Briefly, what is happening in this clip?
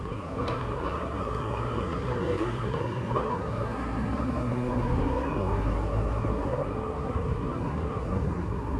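Automated side-loader garbage truck working a cart at the curb: engine running, its pitch rising and falling as the hydraulic side arm works, with a few light knocks.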